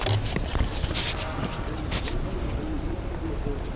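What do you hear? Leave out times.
Handling noise picked up by the drone's own GoPro: scattered clicks and knocks on the DJI Phantom 2's plastic shell.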